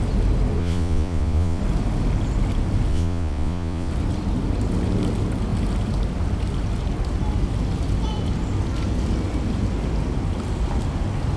Berlin Wall of Sound, Schlosspark Babelsberg, Lankestrasse 120909
Potsdam, Germany